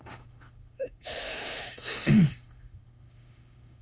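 A person's breath rushing out for under a second, then a brief low falling vocal sound, with a few faint clicks over a low steady hum.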